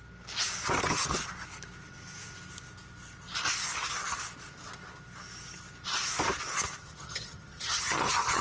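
Pages of a thick, oversized hardback book being turned one after another: about four papery swishes, a couple of seconds apart.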